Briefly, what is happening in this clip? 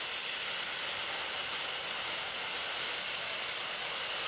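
Nickel Plate Road 765, a Lima-built 2-8-4 Berkshire steam locomotive, standing with steam venting from the top of its boiler.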